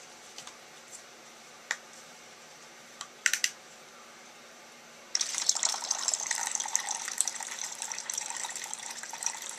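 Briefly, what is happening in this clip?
Distilled water poured from a plastic gallon jug into a plastic container on a kitchen scale.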